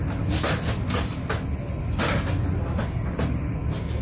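Several sharp plastic knocks and clacks as the Kreg Mobile Project Center's plastic worktop panel is set onto and fitted against its steel stand, the loudest about half a second in.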